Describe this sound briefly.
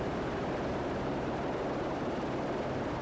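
Turbine helicopter running on the ground with a steady whine.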